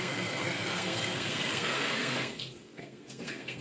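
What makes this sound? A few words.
water tap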